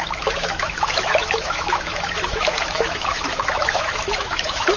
brook gurgling
Brook (small stream) flowing noisily, recorded on Zoom H2 in the south of sweden.